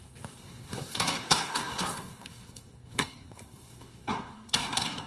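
Ceramic Christmas plates knocking and clinking against each other and the box while being unpacked, with cardboard packing inserts rustling and scraping. It comes in irregular clusters of short knocks and scrapes.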